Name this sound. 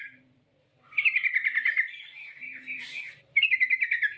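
bulbul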